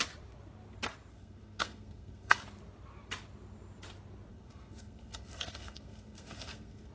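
Sharp clicks, six in a row about one every three-quarters of a second, then a short rustling scuffle and one more click near the end.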